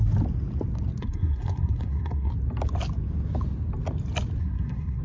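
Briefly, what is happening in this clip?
Low wind and water rumble on an action camera mounted on an inflatable paddleboard.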